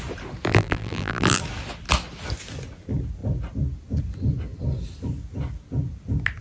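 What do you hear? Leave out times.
Handling noise from an iPhone and its plastic case on a cloth sheet.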